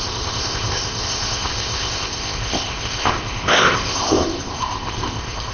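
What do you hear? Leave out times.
Curry chicken gravy simmering and bubbling in a wide pot.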